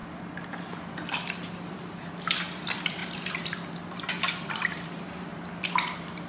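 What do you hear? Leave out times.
Water sloshing and dripping in a stainless steel basin as hands wash a baby monkey: short, irregular splashes and drips, over a faint steady low hum.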